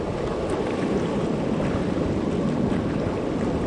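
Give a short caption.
River water pouring over a low-head dam and churning in the turbulent spillway pool below it: a steady, heavy rushing noise without let-up.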